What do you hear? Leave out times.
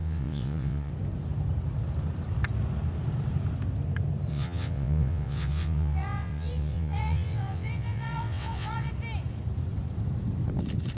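A steady low rumble runs throughout.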